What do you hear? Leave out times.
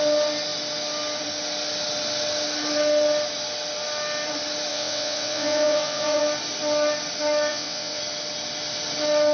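CNC router spindle running at high speed, its bit carving relief patterns into a solid wood door panel. A steady high hiss sits under a pitched whine that grows louder in short spells many times over.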